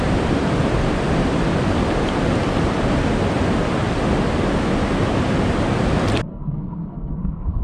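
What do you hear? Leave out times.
Creek water rushing, a steady even hiss.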